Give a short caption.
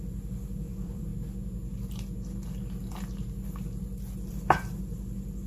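Metal spoon stirring warm milk into flour in a metal bowl: soft squishing and scraping.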